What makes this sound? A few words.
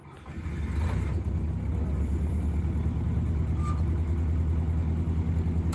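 combine engine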